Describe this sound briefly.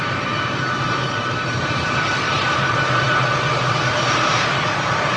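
Boeing C-17 Globemaster III's four Pratt & Whitney F117 turbofan engines running as the aircraft taxis and turns close by.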